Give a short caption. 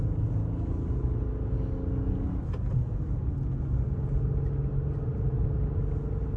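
Cabin noise of a Mercedes-Benz C-Class driving at speed: steady low engine and tyre rumble, with scattered clicks and knocks.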